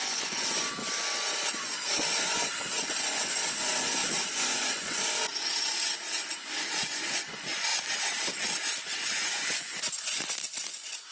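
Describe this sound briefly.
Power tool cutting wood.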